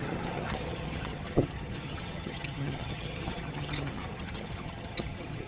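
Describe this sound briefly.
Outdoor field ambience of soldiers: indistinct voices talking in the background, with scattered clicks and knocks of gear and a steady low hum beneath.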